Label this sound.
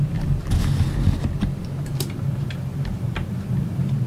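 cat footsteps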